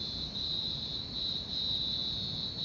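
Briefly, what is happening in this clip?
A steady, high-pitched chorus of night insects trilling without a break, with faster pulsing chirps above it. A few faint short clicks sound here and there.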